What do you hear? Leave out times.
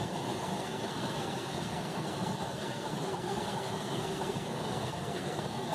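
Steady low rumble and hiss with no distinct events.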